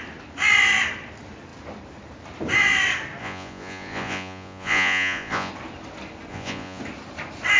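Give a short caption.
Crow cawing.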